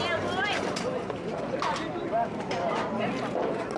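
Spectators talking over one another at a baseball game. Near the end comes a sharp smack as a pitched baseball hits the catcher's leather mitt.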